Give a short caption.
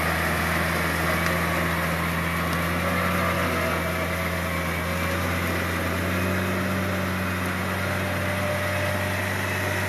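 Yanmar EF494T tractor's diesel engine running steadily under load while it pulls a rotary tiller through wet rice-paddy soil.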